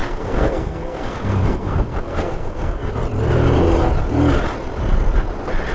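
Motorcycle engine running and revving up and down unevenly as the bike is ridden slowly across a shallow, rocky stream bed, with water splashing under the wheels.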